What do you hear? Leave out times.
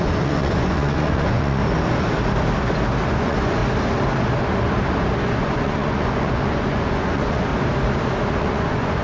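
MPI MP36PH-3C diesel locomotive's EMD 16-645 two-stroke V16 prime mover working as it pulls a commuter train away from a station: a steady low diesel drone.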